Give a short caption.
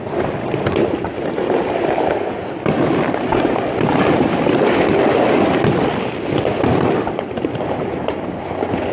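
Aerial fireworks shells bursting overhead: a long, uneven run of sharp bangs, some close together, over a constant background of crowd noise.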